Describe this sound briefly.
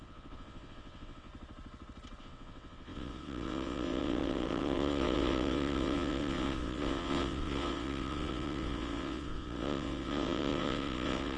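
KTM 500 single-cylinder four-stroke dirt bike engine under way, heard from the rider's helmet camera.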